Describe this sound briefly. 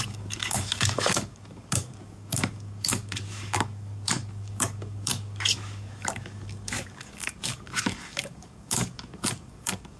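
Glossy pink slime being pressed, poked and stretched by hand, giving irregular sharp pops and wet clicks.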